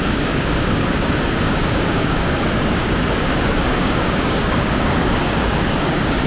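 Mountain stream rushing over rocks in a small cascade: a steady, even rush of water.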